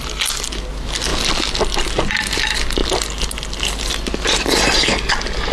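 Close-up eating sounds of wet bites and chewing of raw spiny lobster meat. Scattered short crackles and the crinkle of disposable plastic gloves handling the food are heard throughout.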